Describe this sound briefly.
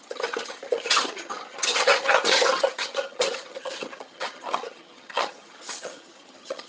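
Electrical cable being handled and pulled through holes in wooden floor joists.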